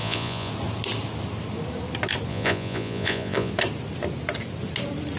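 Irregular sharp metallic clicks of a T-handle socket wrench being fitted and turned on the oil filter cover bolt of a Yamaha FZs engine, about ten clicks spaced unevenly over several seconds.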